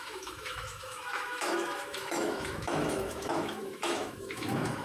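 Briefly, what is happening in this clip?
Cashew nuts frying in ghee in an aluminium kadai, a soft steady sizzle.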